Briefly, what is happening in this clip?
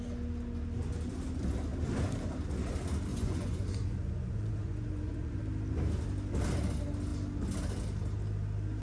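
Cabin noise of a single-deck bus on the move: a steady low engine and drivetrain rumble, with a pitched whine that rises and falls several times as the bus speeds up and slows.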